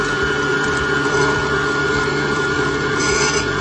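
Electric stand mixer running steadily, its beater churning creamed butter and sugar as beaten egg is added. The motor hum is even throughout.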